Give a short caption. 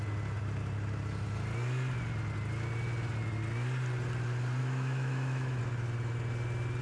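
Yamaha Venture snowmobile engine running steadily while riding.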